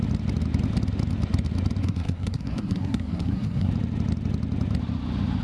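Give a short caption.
1972 Harley-Davidson Sportster XLCH's Ironhead V-twin running just after a kick start, held around 1000 rpm to warm up.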